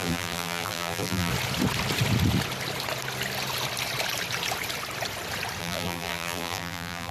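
A mass of hybrid magur catfish writhing and flapping in shallow mud and water, a steady wet crackle of many small splashes and slaps. A few louder low thumps come between about a half and two and a half seconds in.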